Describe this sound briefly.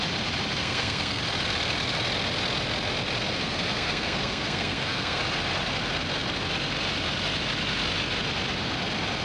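Steady rush of wind and road noise from a BMW R1250 GS Adventure motorcycle ridden at road speed, with its boxer-twin engine running underneath.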